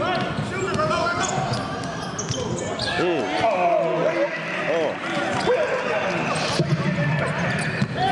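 Basketball game on a hardwood court: the ball being dribbled and bounced on the floor, sneakers squeaking in short sliding squeals, under a steady mix of players' and spectators' voices.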